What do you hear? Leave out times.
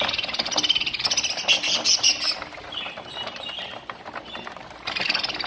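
A flock of budgerigars chattering and chirping continuously, with wings flapping as birds flutter around their food dishes.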